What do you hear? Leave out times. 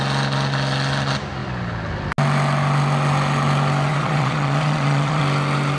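Pulling tractor engines running at high, steady revs under heavy load as they drag a weight-transfer sled.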